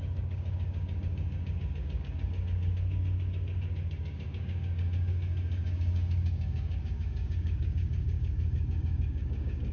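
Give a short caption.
Chevrolet Impala SS's 5.3-litre LS4 V8 running at low revs with a steady low rumble and even pulse as the car pulls slowly away.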